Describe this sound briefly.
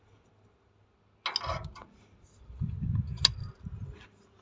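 Wrench ticking and clinking against metal fittings on an excavator's hydraulic pump as a hose fitting is worked.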